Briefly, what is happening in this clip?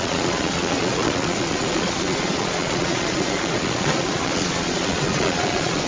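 CNC sawmill line running, its motors and powered roller conveyor making a steady mechanical hum.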